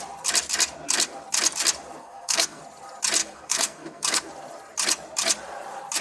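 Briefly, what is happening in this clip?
Automatic axial-lead component insertion machine running.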